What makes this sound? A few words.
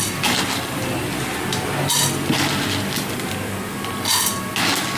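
frying pan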